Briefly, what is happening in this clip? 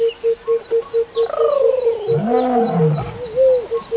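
Lion calls.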